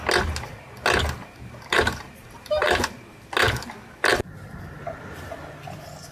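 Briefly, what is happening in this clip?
A Victorinox Swiss Army knife awl being pushed through leather into the wooden board beneath.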